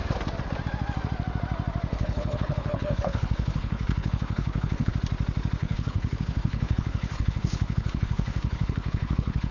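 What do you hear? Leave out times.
Segway Snarler AT6 L ATV's 570 cc single-cylinder engine.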